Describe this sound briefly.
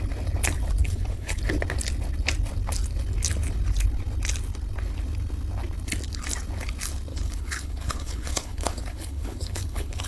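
Close-miked eating sounds: bites and chewing of crisp fried momos, with irregular crunches, clicks and wet mouth sounds. A steady low hum runs underneath.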